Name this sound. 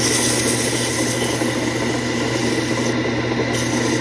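wood lathe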